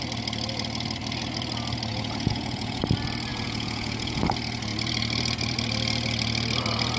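Honda Gold Wing flat-six engine idling steadily, with a few sharp knocks around the middle.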